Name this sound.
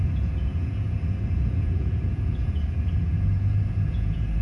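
rumble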